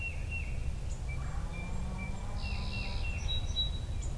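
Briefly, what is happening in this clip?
Outdoor field sound dominated by a steady low rumble.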